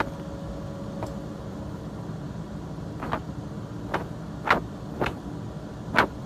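Steady low room hum with about seven short, sharp clicks or taps at uneven intervals, most of them in the second half.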